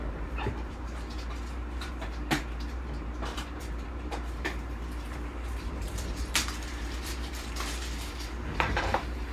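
Light, sharp clicks of trading cards and plastic card holders being handled on a table, one about every two seconds, with a short rustle near the end, over a steady low hum.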